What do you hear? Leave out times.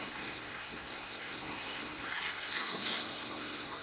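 Rainforest ambience.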